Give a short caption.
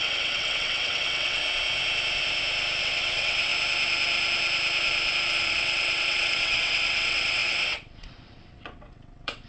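Black+Decker 20-volt cordless drill running on high speed with a 1/4-inch cobalt bit, boring through the solid steel inner tube of a scooter stem: a steady, high motor whine.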